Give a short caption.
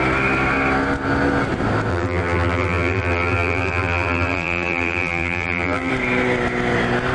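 Honda CG 150 Fan motorcycle's single-cylinder four-stroke engine running under way, its pitch rising and falling several times as the bike accelerates and eases off.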